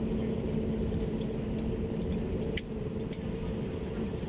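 Airbus A320neo cabin noise while taxiing: a steady low rumble of the engines with a faint steady hum, and a few sharp clicks and rattles of cabin fittings. The level drops slightly about three seconds in.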